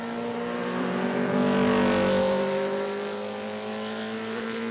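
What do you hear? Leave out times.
Classic racing motorcycles passing at speed one after another, their engines revving high.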